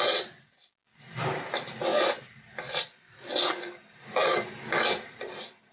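Steel spoon scraping across a steel kadai while stirring semolina as it roasts: a string of short, gritty scrapes, about one a second.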